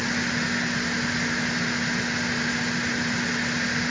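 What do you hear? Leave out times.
Steady mechanical hum with one constant low tone over an even hiss, unchanging throughout.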